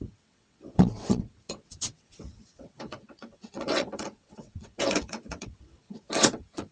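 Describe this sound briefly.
Cast-iron bench vise being handled and adjusted on its clamp base: irregular metal clunks, clicks and scraping.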